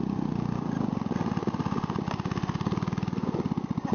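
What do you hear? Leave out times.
Small lawnmower-type gas engine on a wooden go-kart running and revving up and down as the kart drives around, its pitch rising and falling again and again.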